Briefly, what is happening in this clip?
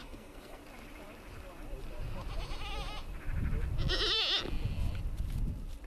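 Tauernscheck goat bleating.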